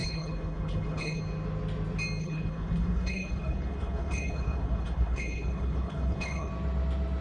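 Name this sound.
diesel locomotive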